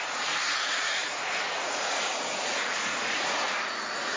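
Modified pulling tractor at full power, dragging a weight-transfer sled down the track: a loud, steady engine noise.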